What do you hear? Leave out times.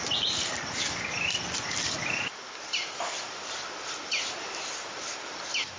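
Forest ambience: a steady insect drone with birds chirping.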